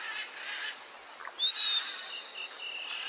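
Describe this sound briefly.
Wild birds singing and calling: scattered short chirps, whistles and quick trills.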